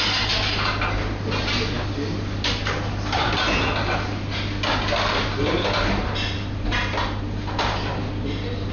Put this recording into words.
a tourist restaurant outdoor and indoar at the biggest european earh damm, soundmap nrw - social ambiences and topographic field recordings